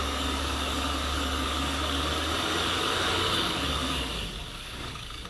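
Mitsubishi Fuso dump truck's engine running steadily while its hydraulic hoist tips the bed up. It gets quieter about three-quarters of the way in and then cuts off.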